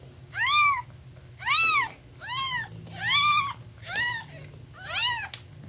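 Newborn kitten mewing: six high, thin cries about a second apart, each rising and then falling in pitch. A sharp click comes right at the end.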